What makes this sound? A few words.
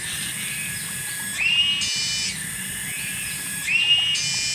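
animal call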